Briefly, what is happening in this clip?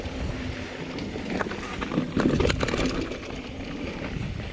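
Mountain bike riding fast down a dirt singletrack: steady wind buffeting the microphone over tyre rumble on packed dirt, with frequent knocks and rattles as the bike goes over bumps.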